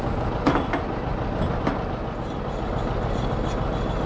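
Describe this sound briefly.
Engine idling steadily.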